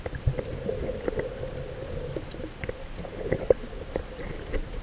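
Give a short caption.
Muffled underwater sound picked up by a camera in a waterproof housing: a steady low murmur of the sea with scattered small clicks and knocks.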